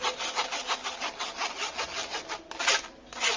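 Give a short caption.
Metal spoon scraping beaten egg through a metal mesh strainer: fast, even rasping strokes.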